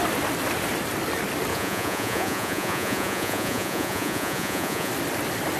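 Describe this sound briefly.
Shallow river rapids rushing steadily over rocks.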